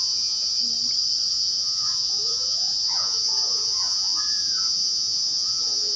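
Steady high-pitched insect trill, like crickets, running on without a break, with faint distant voices wavering underneath near the middle.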